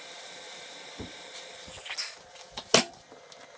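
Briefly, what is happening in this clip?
Electric space heater's fan running steadily.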